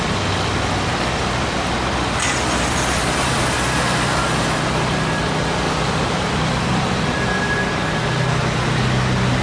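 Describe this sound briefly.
City street traffic: a steady low hum of vehicle engines running close by, with two short sharp clicks.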